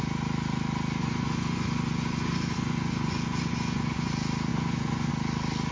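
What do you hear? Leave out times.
Small motorcycle engine idling steadily, its note holding even without revving.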